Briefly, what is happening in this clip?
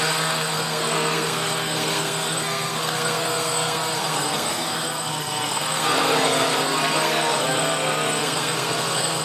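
Quadcopter's brushless motors and propellers whining as it hovers, the pitch shifting up and down as the throttle is worked.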